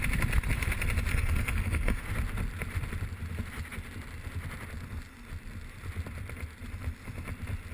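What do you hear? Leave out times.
Wind rushing over the camera's microphone during a skydive, a steady low rumble.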